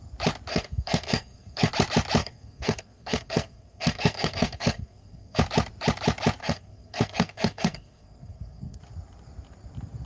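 Classic Army DE-12 M4 electric airsoft carbine firing in short bursts of a few rounds each, with a few single shots between, each shot a sharp snap. The firing stops about seven and a half seconds in.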